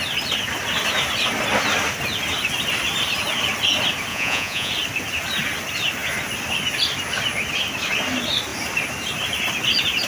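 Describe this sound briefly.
A flock of young broiler chicks peeping without pause: many short, high peeps overlapping into one faint, continuous chorus.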